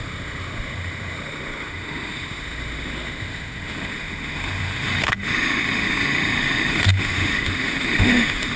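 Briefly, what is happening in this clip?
Enduro dirt bike engine running on a rough trail, its revs rising and falling as the rider works the throttle, heard from a camera mounted on the bike. A few sharp knocks cut through as the bike is jolted over bumps.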